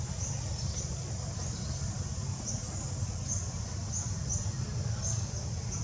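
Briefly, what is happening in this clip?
Outdoor ambience.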